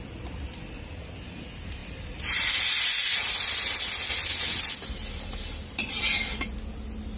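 A slice of bread coated in curd and gram-flour batter laid on a hot iron tawa, sizzling loudly as it touches down about two and a half seconds in, then frying more softly and dying away.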